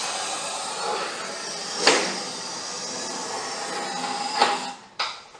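Cavity wax being sprayed through a lance into a car's sill: a steady hiss that cuts off about four and a half seconds in, with a short knock a little over one and a half seconds in.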